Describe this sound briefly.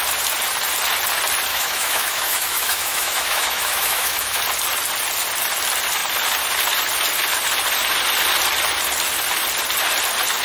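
Steady, heavy rain.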